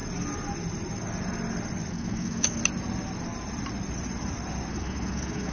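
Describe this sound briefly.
Crickets chirring in one steady, unbroken high trill.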